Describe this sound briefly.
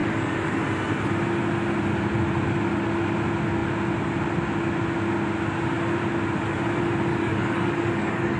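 Komatsu hydraulic excavator's diesel engine running steadily with a pitched drone.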